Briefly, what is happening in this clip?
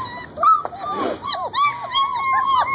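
Several four-week-old German Shepherd puppies whimpering and yelping.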